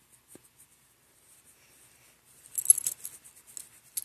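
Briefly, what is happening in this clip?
A dog's collar tag jingling and clicking as the small dog squirms on its back during a belly rub, with soft scratching of a hand on fur. The clinking is faint and scattered.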